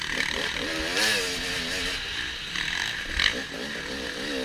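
Dirt bike engine running hard under racing load, its pitch repeatedly rising and falling as the throttle is worked on and off.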